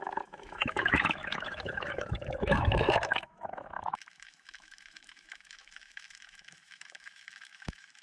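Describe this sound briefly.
Underwater on a reef: a steady crackling hiss.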